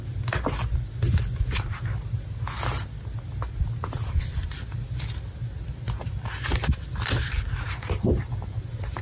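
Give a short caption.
Magazine pages being turned by hand: quick paper swishes and rustles with soft clicks and taps of fingers on the paper, coming irregularly, a few page turns louder than the rest.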